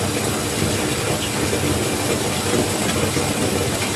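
Bath tap running steadily into a filling bathtub: an even, constant rushing hiss of water.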